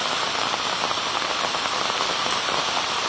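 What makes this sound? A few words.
rain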